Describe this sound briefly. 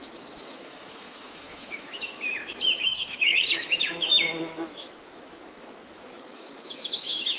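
Birds chirping and twittering in quick phrases, over a high, steady, trilling buzz. It comes in three long spells with short lulls between.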